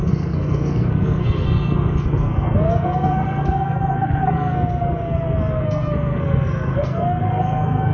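Motorcycle engines running steadily on the move, with a siren starting about three seconds in: it rises quickly, falls slowly over about four seconds, then rises again near the end.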